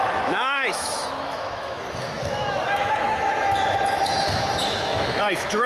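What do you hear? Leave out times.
Basketball sneakers squeaking on a hardwood gym floor, several short sharp squeaks that rise and fall in pitch.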